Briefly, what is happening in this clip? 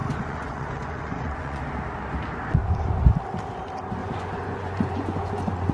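A horse's hoofbeats on soft dirt arena footing as it moves at speed, heard as faint irregular thuds over a steady low rumble.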